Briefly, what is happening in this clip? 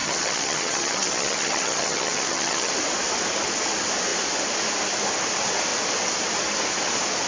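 Shallow stream running over rocks in a narrow rock gorge: a steady, even rushing with a bright hiss and no breaks.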